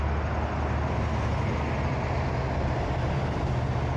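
Steady low vehicle rumble with an even hum underneath, unchanging throughout.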